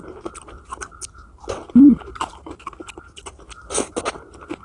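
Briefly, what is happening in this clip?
Close-up mouth sounds of a person chewing soft ripe papaya: wet smacks and clicks in quick, irregular runs.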